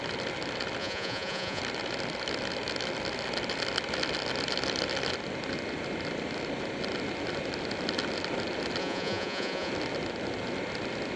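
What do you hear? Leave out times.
Buell 1125R motorcycle cruising at a steady speed: steady rush of wind on the bike-mounted microphone mixed with its 1125 cc V-twin engine running and tyre noise.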